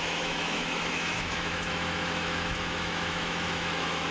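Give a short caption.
Caterpillar 988H wheel loader's diesel engine running steadily as the boom lifts the bucket through a hydraulic cycle test, the engine note shifting slightly as the load changes.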